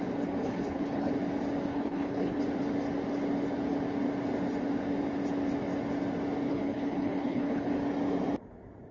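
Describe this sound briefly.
Electric nail drill running steadily with a constant whir.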